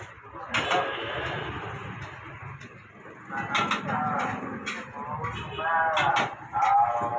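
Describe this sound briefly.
Metal spatula clanking and scraping in a wok as fried rice is stir-fried.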